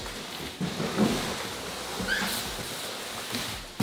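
Large cardboard sheets rustling and scraping as they are carried, with a few dull knocks along the way.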